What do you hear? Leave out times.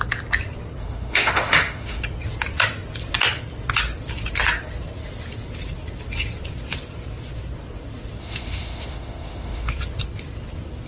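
Slime being kneaded and pressed by hand.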